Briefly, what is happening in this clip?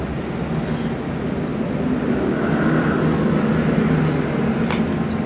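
Close-up eating sounds: chewing and a few sharp crisp clicks from biting raw white radish and a metal spoon touching the plate.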